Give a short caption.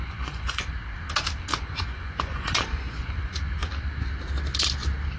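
Irregular sharp clicks and snaps of metal pliers gripping a small circuit board and twisting IC chips and components off it, a few snaps louder than the rest, over a low steady rumble.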